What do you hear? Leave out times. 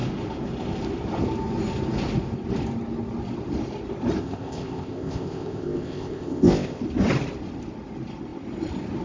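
Hong Kong double-decker tram running along the street, heard from inside the car.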